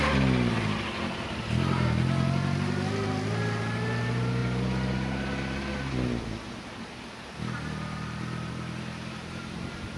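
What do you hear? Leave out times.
1931 Swift Crusader vintage car accelerating away through the gears.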